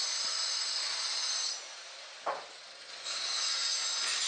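A steady high hiss with a faint whine in it, which drops away for about a second and a half mid-way, and a single sharp metallic click about halfway through as the router's metal plunge-base parts are handled.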